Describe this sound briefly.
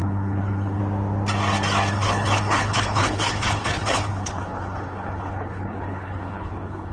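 Light-aircraft piston engine at taxi power, a steady low hum.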